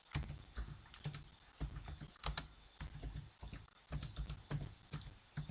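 Computer keyboard typing: an uneven run of quick key clicks with short pauses as a word is typed.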